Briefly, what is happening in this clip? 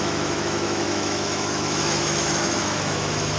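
A heavy machine's engine running steadily.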